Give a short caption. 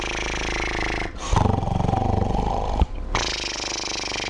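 A man snoring loudly in three long, rattling snores, with short gaps between them.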